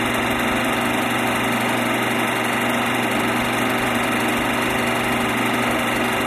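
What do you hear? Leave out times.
A steady mechanical whirr with a low hum, unchanging in level and pitch throughout.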